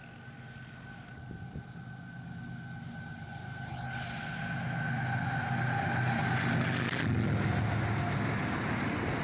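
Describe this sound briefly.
Diesel-electric locomotive approaching and growing louder.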